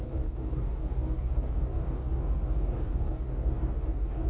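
Semi-truck engine and road noise heard inside the cab while driving: a steady, even low rumble with a faint constant hum.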